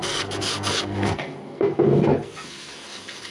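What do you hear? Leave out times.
Bowl gouge cutting an old, dry end-grain bowl blank spinning on a wood lathe: a continuous rough scraping over the lathe motor's steady hum.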